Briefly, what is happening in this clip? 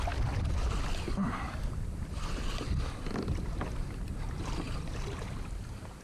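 Wind buffeting the microphone and water rushing and slapping against a plastic fishing kayak's hull in irregular loud surges while a hooked fish pulls the kayak along.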